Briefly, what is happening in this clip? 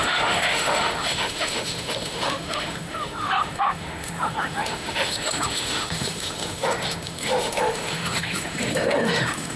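Several dogs playing together, with short barks and yips scattered through.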